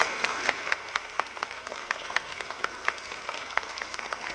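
A congregation applauding, the clapping gradually thinning out and getting quieter.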